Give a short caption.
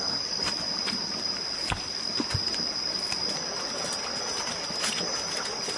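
Steady rushing water of a stream.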